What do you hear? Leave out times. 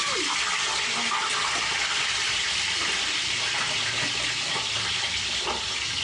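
Pork hock for crispy pata going into hot oil.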